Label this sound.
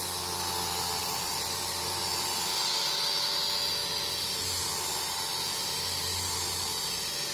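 carpet cleaner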